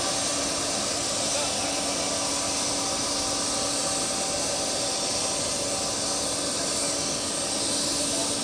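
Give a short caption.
Steady whine and hiss of a parked jet aircraft's turbine running on the apron.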